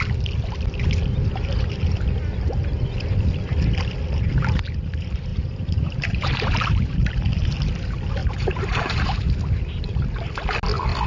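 Wind buffeting the microphone as a steady low rumble, with water sloshing and splashing in short bursts around someone wading in shallow lake water. The splashing picks up near the end as a hooked fish thrashes at the surface.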